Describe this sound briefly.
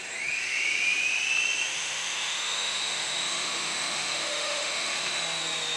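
Syma S107 coaxial micro RC helicopter's small electric motors spinning up.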